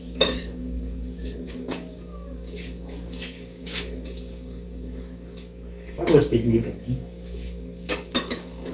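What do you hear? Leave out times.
Spoons clinking and scraping on plates and pots during a meal, a few scattered sharp clinks over a quiet room.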